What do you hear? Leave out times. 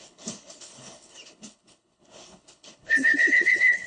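Baby robin nestling chirping while it is handled on a towel, amid rustling and soft clicks of fingers and cloth.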